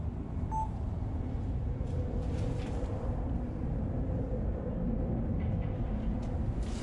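Steady low background rumble, with a faint hum in the middle and a couple of short soft scuffs, one of them near the end.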